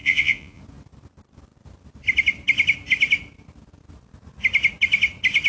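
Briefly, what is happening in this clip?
A songbird singing before dawn.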